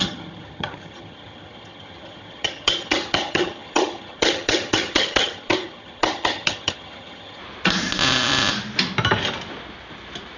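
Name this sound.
welder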